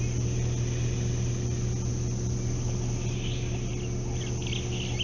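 Outdoor ambience of a steady, high insect drone over a low steady hum, with a bird calling in a run of short, bright notes from about two and a half seconds in that grows louder near the end.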